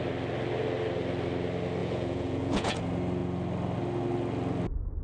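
Engine of a 36-inch Encore commercial hydro walk-behind mower running at a steady speed while mowing, with one sharp click about two and a half seconds in. Near the end the sound cuts abruptly to a muffled low rumble.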